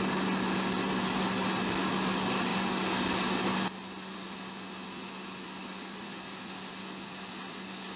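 Hot air rework station blowing steadily with a constant low hum, heating thermal paste at 200 degrees. About four seconds in the sound drops abruptly to a quieter steady level.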